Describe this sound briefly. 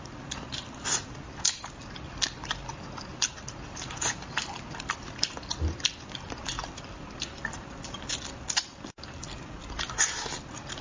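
A person chewing and lip-smacking while eating red-braised crucian carp: an irregular run of wet mouth clicks and smacks.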